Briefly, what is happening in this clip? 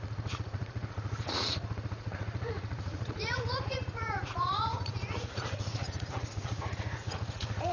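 German Shepherds play-fighting, giving short high whines and yelps now and then over a steady low hum.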